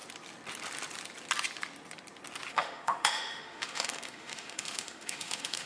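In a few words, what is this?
plastic bag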